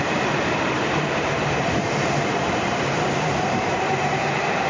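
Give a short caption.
Coupled Tohoku Shinkansen train of E6 Komachi and E5 Hayabusa cars rolling past the platform with wheel and running noise. Its motor whine rises slowly and steadily in pitch as the train gathers speed.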